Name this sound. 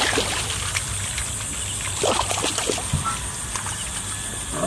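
dog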